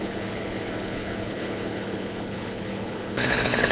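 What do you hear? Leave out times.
Chainsaw revving hard in repeated bursts as it cuts ash limbs, its pitch rising and sagging under load.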